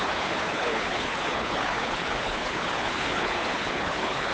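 Shallow river rapids rushing, a loud steady wash of water.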